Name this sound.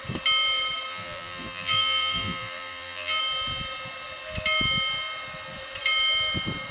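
level crossing bell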